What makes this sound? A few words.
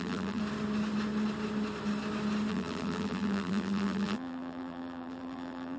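farm machinery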